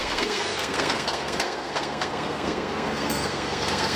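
Heavy recovery equipment working a derailed tank car: diesel engines run steadily under repeated metal clanks and scraping, with a brief high metallic squeal near the end.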